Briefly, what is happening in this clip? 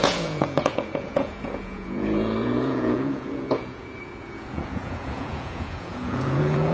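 Performance cars accelerating hard one after another, engines revving up through the gears with the pitch dropping at each shift and climbing again.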